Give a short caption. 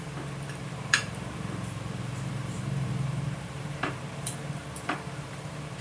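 Fork and spoon clinking and scraping against a plate.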